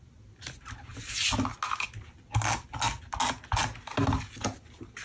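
Creative Memories tape runner laying adhesive onto the corners of a photo and a paper mat: a rapid series of short scratchy strokes, about a dozen.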